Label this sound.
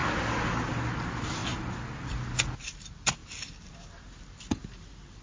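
car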